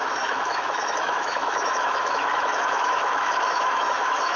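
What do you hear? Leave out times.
Car cabin noise at motorway speed, about 120 km/h: steady road and tyre noise with a constant whine.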